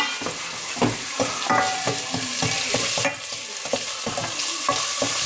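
Diced onions sizzling as they fry in a stainless steel pot, stirred with a wooden spoon that scrapes and knocks against the pot with many short clicks over a steady high hiss.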